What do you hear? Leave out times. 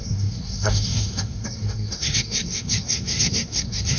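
Steady high-pitched insect drone.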